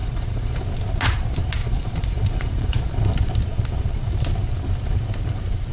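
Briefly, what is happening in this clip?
Fire crackling: irregular sharp pops and clicks scattered over a steady low rumble.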